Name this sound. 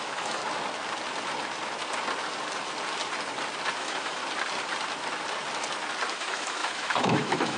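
rain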